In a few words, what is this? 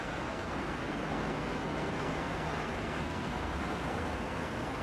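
siren, helicopter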